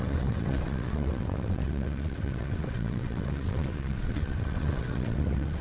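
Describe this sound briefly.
Motorcycle riding along a rough dirt road, its engine running steadily under wind noise on the microphone.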